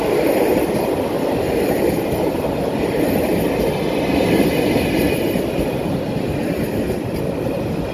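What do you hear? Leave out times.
PKP Intercity ED160 (Stadler FLIRT) electric multiple unit passing on the rails.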